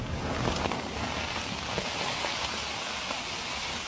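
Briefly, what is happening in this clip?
Tank shell exploding close by.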